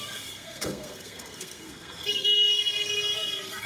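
A vehicle horn sounds one steady, unbroken note for about a second and a half past the middle, over the voices and traffic of a busy street market. A single sharp knock comes about a second in.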